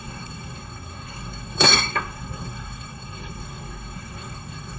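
One sharp metallic clink with a short ring about one and a half seconds in: a metal utensil striking the metal cooking pot. Under it, a faint steady sizzle of pork sisig frying in a pan on a portable stove.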